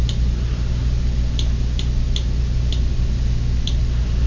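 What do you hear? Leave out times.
Computer mouse buttons clicking about a dozen times at irregular intervals as vertices are selected and dragged, over a steady low hum.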